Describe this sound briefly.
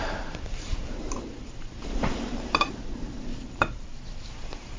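A few light metallic clicks and soft handling rustle as brass lock pins are picked out of the lock housing with tweezers and set down in a steel pinning tray.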